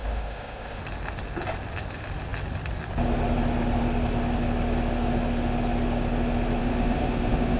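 Steady outdoor rumble with a faint high whine and a few faint ticks. About three seconds in, a steady mechanical hum with a low drone starts and holds.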